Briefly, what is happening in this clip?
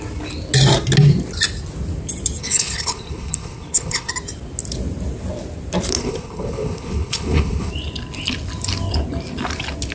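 Metal spoon stirring ramen noodles and broth in a ceramic bowl, clinking against the bowl now and then.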